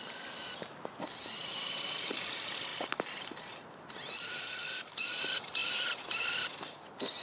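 Small electric drive motors of a homemade model car whining at speed as it runs on asphalt. The high whine rises as it picks up speed and cuts out and restarts several times as it is driven in short bursts, with scattered sharp clicks.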